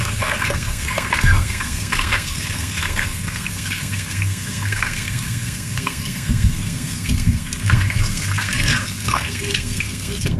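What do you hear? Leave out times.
Tap water running into a metal bowl in a stainless steel sink while soaked mushrooms are rubbed and rinsed by hand, with splashing and many small clicks and knocks.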